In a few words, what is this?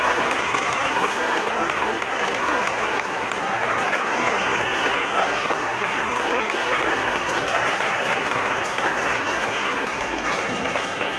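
applause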